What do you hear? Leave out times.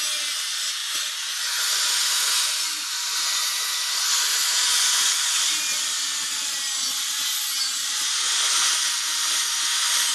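Angle grinder with a thin cutting disc cutting into the top tank of a radiator core: a steady motor whine under a loud hissing cut.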